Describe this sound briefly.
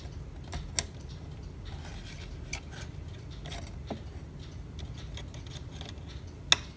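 A hand tool clicking and scraping against a cuckoo clock's drive chain and brass movement while working a tight chain link loose: scattered sharp metal clicks.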